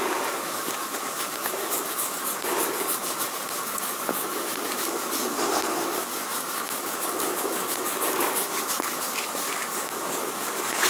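Footsteps of a person and a young foal walking on frozen, rutted sand, in soft scuffs about once a second, with scattered sharp clicks. A short louder rush of noise comes near the end.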